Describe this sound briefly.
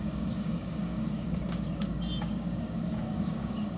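JCB 3DX backhoe loader's diesel engine running steadily under load while the hydraulic backhoe arm digs and swings soil into a dump truck, with a few faint knocks along the way.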